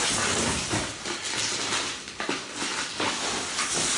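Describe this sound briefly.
Cardboard box and packaging being handled as items are taken out of a parcel: irregular rustling, scraping and light knocks on a table.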